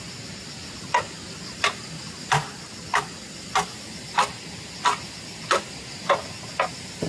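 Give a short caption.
A series of sharp knocks: a few scattered.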